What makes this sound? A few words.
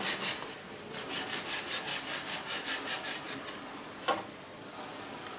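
hand saw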